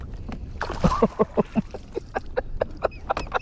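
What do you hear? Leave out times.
Hooked speckled trout splashing at the surface beside the kayak as they are reeled in.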